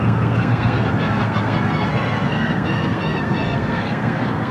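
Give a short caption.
A flock of birds calling continuously, many short arched calls overlapping one another, over a steady wash of background noise.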